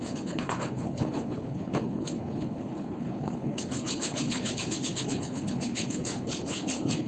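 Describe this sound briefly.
Red plastic fish scaler scraped along a whole fish's skin, stripping its scales.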